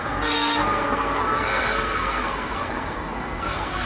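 A single short locomotive horn toot, about half a second long, close to the start: the air horn of an EMD WDP4 diesel locomotive. Faint bird calls continue around it.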